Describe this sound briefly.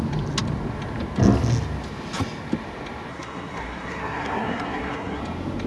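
Car engine and road noise heard from inside the cabin as the car slows to a stop at a junction and idles.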